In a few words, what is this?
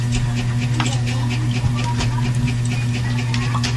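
panting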